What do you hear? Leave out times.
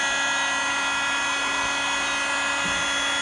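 Handheld heat gun switched on against car wiring.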